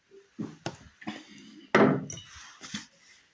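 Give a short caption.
A person taking a swig of beer from a glass.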